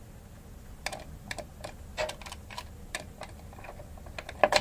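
A scattered series of light clicks and taps from handling parts inside a PC case around a CPU socket, with two louder clicks close together about four and a half seconds in.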